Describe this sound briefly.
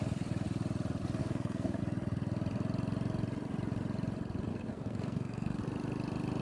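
Small motorcycle engine running steadily as the bike rides along.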